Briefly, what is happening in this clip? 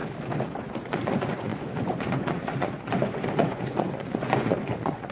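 Horse-drawn carriage on the move: hooves clip-clopping and the wooden-spoked wheels and coachwork rattling and crunching over a dirt track.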